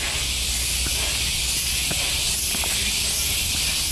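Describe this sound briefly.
A steady, high-pitched chorus of rainforest insects, with a faint regular pulsing, drones without a break. Light footsteps on a dirt trail sound faintly under it.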